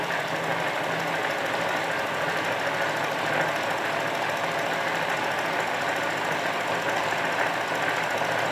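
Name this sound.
sewing machine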